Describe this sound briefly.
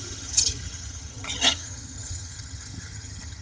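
A metal spoon scooping cooked cabbage out of a clay bowl into a clay pot of gravy.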